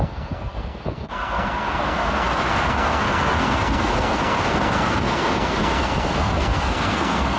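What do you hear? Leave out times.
Express train passing through the station without stopping at high speed (about 110–120 km/h).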